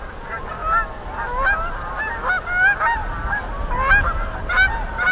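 A large flock of geese and tundra swans calling on a lake: many short, high honks overlapping, several a second, with a low wind rumble underneath.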